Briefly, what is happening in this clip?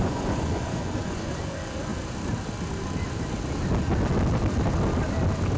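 Loud, gusting low rumble on an open boat: wind buffeting the phone's microphone over a boat engine running.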